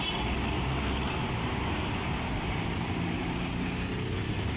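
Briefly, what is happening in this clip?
Roadside street noise: vehicles passing steadily, with a horn sounding now and then.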